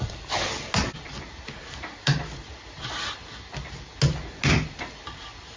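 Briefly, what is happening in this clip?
Hands patting and pressing a large mass of risen dough in an enamel basin: soft pats and brushing, with a few sharp slaps.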